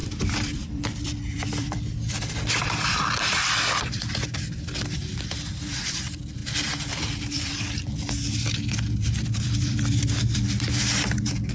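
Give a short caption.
Paper and card stock rustling and sliding as envelopes, tags and cards are handled and lifted out of a paper gift box.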